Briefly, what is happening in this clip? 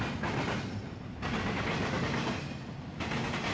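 Norfolk Southern double-stack intermodal freight train rolling past.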